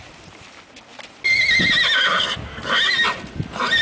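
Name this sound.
horse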